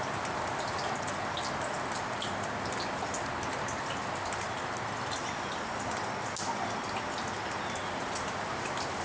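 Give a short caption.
Steady rain falling, an even hiss with scattered sharp ticks of single drops striking hard surfaces.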